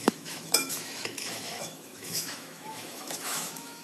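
Metal ceiling-fan parts handled and fitted together by hand: a few light metallic clicks and scrapes as the stator is seated in the fan's housing.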